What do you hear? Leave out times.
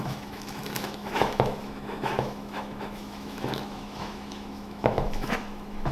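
Plastic cling wrap crinkling and rustling as it is wound around the base of a deer's antlers, with scattered light knocks of the skull and antlers being handled on a table, over a steady low hum.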